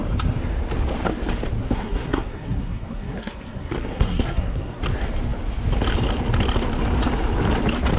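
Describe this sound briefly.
Mountain bike riding down a rough, rocky trail: tyres running over stones and gravel with frequent knocks and rattles from the bike, and wind rumbling on the microphone.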